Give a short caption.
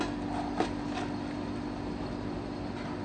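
Bingsoo snow-ice machine running, its motor turning the ice block against the shaving blade with a steady hum.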